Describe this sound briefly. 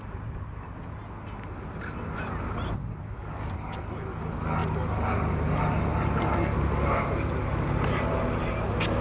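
Pipistrel Virus light aircraft's engine and propeller droning in flight.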